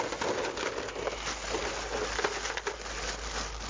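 Ice cubes poured from a plastic bag into an aluminium foil pan, a steady dense clatter of many small clicks as the cubes rattle in. It starts abruptly and runs without a break.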